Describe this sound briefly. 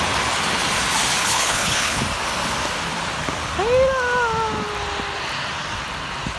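Steady heavy rain with the hiss of traffic on a wet road.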